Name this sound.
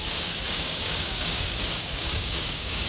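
steam locomotive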